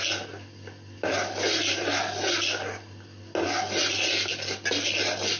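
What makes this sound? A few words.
spoon stirring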